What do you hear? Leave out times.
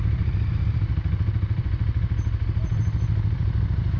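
KTM 1290 Super Duke R's V-twin engine running steadily at low speed as the bike rolls slowly, a deep rapid pulsing.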